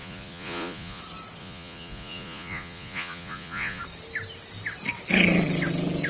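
A small puppy whimpering, with a run of short high squeaks in the second half and a louder, lower cry about five seconds in, over a steady high insect drone.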